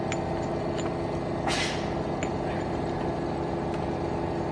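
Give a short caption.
Steady machine hum with a low droning tone, over occasional clinks and taps of metal parts being handled and set into a steel fixture plate.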